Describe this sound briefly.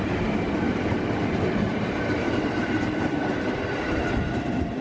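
Electric commuter trains, including an ex-JR 205 series KRL set, passing at speed: a continuous loud rumble and clatter of steel wheels on the rails.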